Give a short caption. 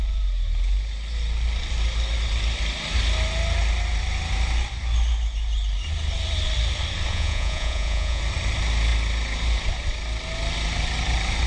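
Racing go-kart's motor heard from on board, its whine rising in pitch again and again as the kart accelerates and falling away between, over a heavy, steady rumble of wind and vibration on the kart-mounted microphone.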